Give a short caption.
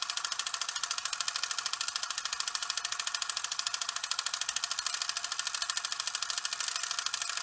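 A small motor running steadily with a fast, even pulse.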